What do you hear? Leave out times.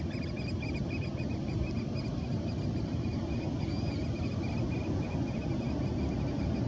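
Steady rushing of fast river water.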